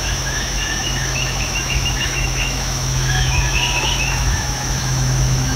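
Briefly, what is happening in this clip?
Daytime garden ambience: a steady high insect drone with scattered short bird chirps and calls throughout, over a faint low hum that comes and goes.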